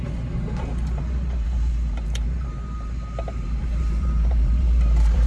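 Steady low rumble of construction machinery working outside, heard from inside a car, growing louder about four seconds in.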